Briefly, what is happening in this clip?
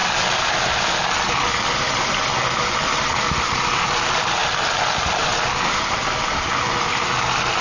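Deep-frying oil mixed with a large amount of water, bubbling and sizzling violently as floured chicken pieces fry in it: the water in the oil is boiling off.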